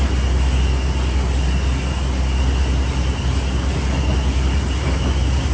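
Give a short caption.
Small open-top sightseeing rail cart running through a tunnel.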